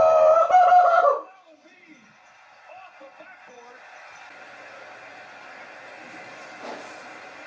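A loud shout lasting about a second and a half, far louder than the TV sound, from someone reacting to a dunk. After it cuts off, the arena crowd on the TV broadcast carries on at a much lower level.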